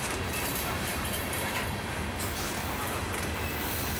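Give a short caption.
A loaded coal train's hopper cars rolling past, with steady wheel-on-rail noise and some faint wheel squeal.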